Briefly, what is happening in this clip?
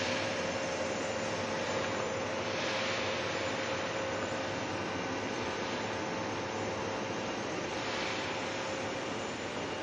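Blanchard 11D-20 vertical spindle rotary surface grinder running with its spindle turning: a steady mechanical drone with a steady hum tone. A hiss swells and fades several times.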